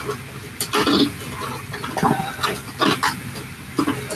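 Small plastic toy figures and scooters being handled on a wooden tabletop: a handful of light clicks and taps, the sharpest about a second in and a close pair about three seconds in.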